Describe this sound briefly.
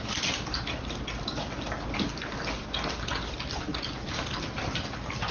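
Weaning-age Dogue de Bordeaux puppies eating together from a stainless steel saucer feeder: many small clicks and smacks of lapping and licking.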